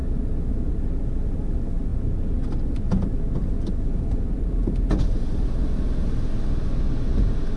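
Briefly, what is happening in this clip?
Drive-through automatic car wash running over a vehicle: a steady low rumble.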